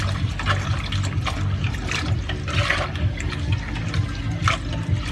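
Thin liquid pouring from a plastic pitcher into a metal wok of simmering pork blood stew while a ladle stirs continuously, with scattered clinks and scrapes of the ladle against the pan. A steady low hum sits underneath.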